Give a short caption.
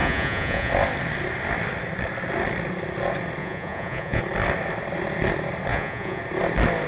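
Quad racing engines running and revving.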